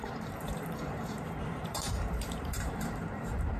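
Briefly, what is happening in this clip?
Wet squelching of bare fingers kneading rice and fish curry on steel plates, with scattered small clicks and smacking mouth sounds of eating.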